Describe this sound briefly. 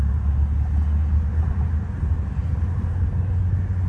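Road noise inside a car's cabin at highway speed: a steady low rumble of tyres and engine.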